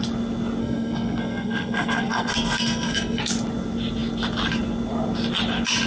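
Table knife and fork cutting a small hot pepper on a plate: faint scraping and small clicks of metal on the plate, a little sharper near the end, over a faint steady hum.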